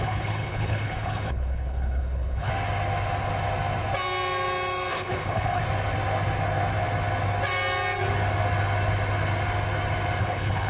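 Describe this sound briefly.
Diesel engine of an RM 80-92U ballast cleaning machine running steadily as the machine travels along the track, with a steady hum and rumble.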